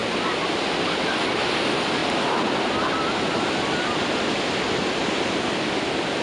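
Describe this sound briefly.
Steady rush of ocean surf with wind.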